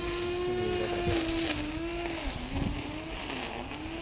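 A small motor running steadily with an even hum; its pitch sags briefly three or four times and climbs back, as if loaded for a moment.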